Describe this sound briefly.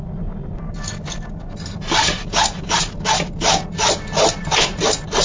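Kitchen knife scraping the skin off a bottle gourd: a few separate scrapes.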